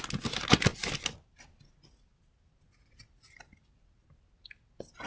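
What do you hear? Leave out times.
A foil hockey card pack wrapper being torn open and crinkled by hand.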